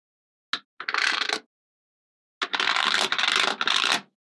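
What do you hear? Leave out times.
Small magnetic balls clicking and rattling as they are handled.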